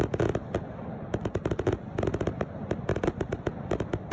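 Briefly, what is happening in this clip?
Fireworks display.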